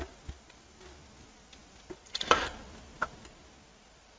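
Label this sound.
computer mouse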